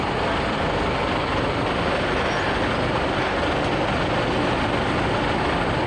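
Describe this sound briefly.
Heavy decorated trucks' diesel engines running as they pull out.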